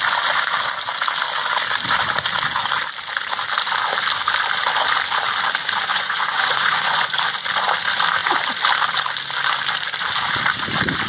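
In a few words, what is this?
water gushing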